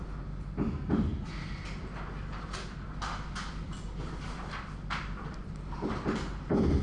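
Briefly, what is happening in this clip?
Building-work noise.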